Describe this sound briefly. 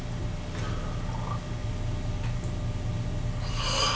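Mackerel broth (senba-jiru) slurped from a bowl.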